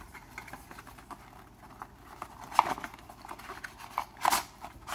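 White cardboard packaging being handled: a cardboard insert lifted and slid out of a laptop box, giving light rustling and scraping with a few soft taps and clicks, the sharpest about three seconds in.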